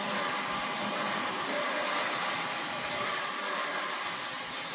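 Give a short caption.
Oxy-fuel cutting torch on a portable H-beam cutting machine burning through steel: a loud, steady hiss with a few steady tones running through it.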